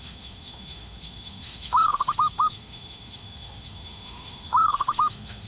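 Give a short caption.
Zebra dove (perkutut) singing.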